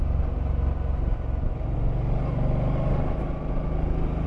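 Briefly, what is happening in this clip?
Suzuki Boulevard M50's 805 cc V-twin engine running while the motorcycle is ridden uphill.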